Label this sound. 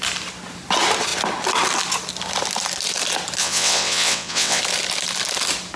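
plastic bag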